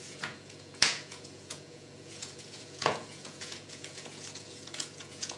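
Trading cards being put down and moved on a playmat: a few sharp clicks, the loudest about a second in and another about three seconds in, then light quick ticks near the end.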